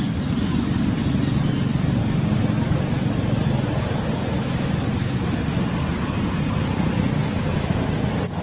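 Steady low rumble of outdoor background noise with no distinct event, briefly dipping near the end.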